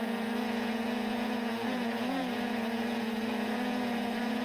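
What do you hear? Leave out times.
Electric motors and propellers of a multicopter buzzing at a steady pitch in flight, heard close up from a camera on board.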